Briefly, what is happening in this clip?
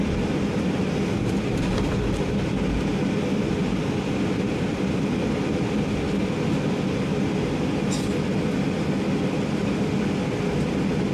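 Cabin noise inside a Boeing 737-800: a steady low drone from its CFM56-7B turbofan engines at low power on the ground, with a few faint clicks.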